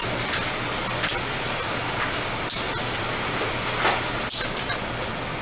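Several light, sharp clicks and taps from hands handling the tablet and cleaning paper over its screen, the loudest about four seconds in, over a faint hiss.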